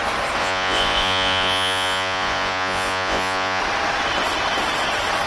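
Steady background hiss with no distinct events, and a faint high tone for about a second near the start.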